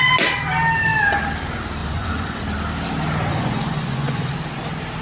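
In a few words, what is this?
coconut chopping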